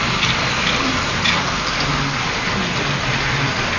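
Electric model trains running on the layout's track: a steady motor hum and wheel rumble, with a few light clicks.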